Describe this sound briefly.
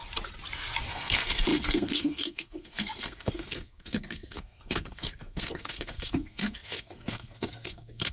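Irregular knocks and clicks of handling on a fishing boat.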